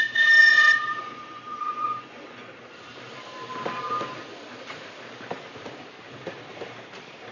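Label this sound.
electric tram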